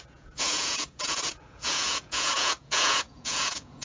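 Gravity-feed airbrush spraying primer in short bursts, about two a second, each a hiss lasting under half a second as the trigger is pressed and let go.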